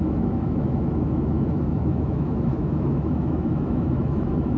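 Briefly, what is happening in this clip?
Steady low rumble of a Southwest Airlines Boeing 737's jet engines and rushing air, heard inside the passenger cabin.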